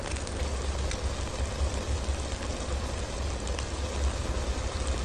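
Nongshim stir-fried Neoguri ramen noodles sizzling quietly in a pot over the heat, with a few faint crackles and a low hum underneath.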